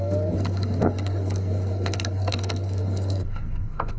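Metallic clinks and ticks of a hand wrench working the nut on a car starter's wire terminal, with one sharper clank about a second in. A steady low hum sounds underneath and cuts off about three and a half seconds in.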